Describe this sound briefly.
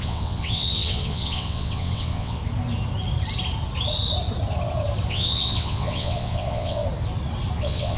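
Outdoor ambience of birds calling.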